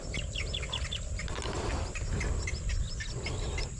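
Small birds chirping in quick, repeated short notes, with one sharp click about one and a half seconds in and a low rumble underneath.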